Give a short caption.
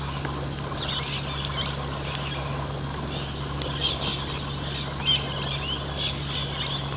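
Many birds chirping and calling continuously over a steady low hum, with a few brief sharp clicks now and then.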